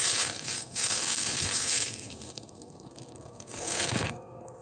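Rustling, scraping noise of a phone being handled, its microphone rubbing against clothing. The noise is heavy for the first two seconds, then comes again in one short burst about four seconds in.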